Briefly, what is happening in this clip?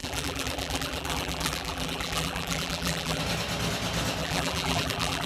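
1964 Harley-Davidson Ironhead Sportster engine, an air-cooled V-twin, running at a steady idle.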